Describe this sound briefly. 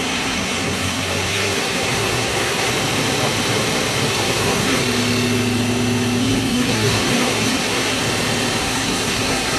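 CNC lathe spindle and 8-inch chuck spinning under power.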